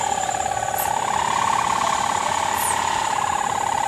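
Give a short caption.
Kite hummer (sendaren) on a 3-metre bow strung with mika plastic film, droning as one steady note high on a flying pegon kite, its pitch rising and falling slowly with the wind. A few brief low thumps come through underneath.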